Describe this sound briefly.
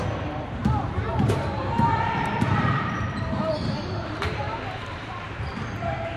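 Basketball dribbled on a hardwood gym floor, bouncing at an uneven pace, with voices calling out in the hall.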